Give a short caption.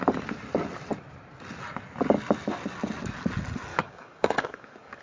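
Irregular knocks, taps and scrapes of a cat moving around inside a clear plastic bin with a small plastic ball.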